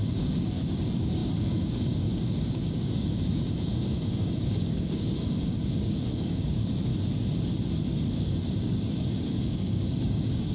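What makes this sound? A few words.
airplane cabin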